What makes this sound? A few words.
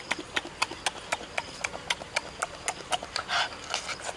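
chewing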